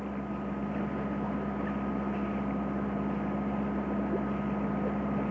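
The sailboat's inboard diesel engine running steadily while motoring under way, a constant low drone.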